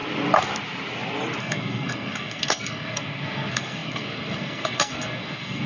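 Three sharp snaps, about two seconds apart, of a hand-powered staple gun driving staples through carpet into a wooden board, over a steady low background rumble.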